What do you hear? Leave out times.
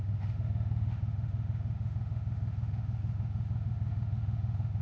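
John Deere 5300 tractor's three-cylinder diesel engine running steadily while its front-loader grapple works into shrubs, with scattered cracks and clatter from branches.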